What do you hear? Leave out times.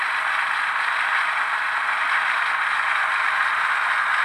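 ALCO 244 turbocharged diesel prime mover sound from a TCS WOW DCC sound decoder, played through the model locomotive's small speaker.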